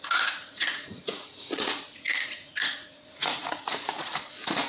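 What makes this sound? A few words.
sprinkle jars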